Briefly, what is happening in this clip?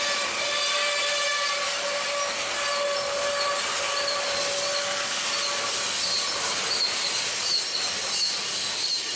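Covered hopper cars of a freight train rolling past close by, steel wheels running on the rails in a steady noise.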